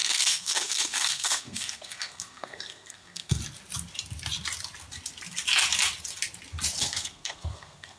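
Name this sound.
onion skin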